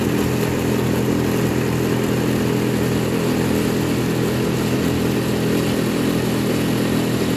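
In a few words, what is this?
outboard motor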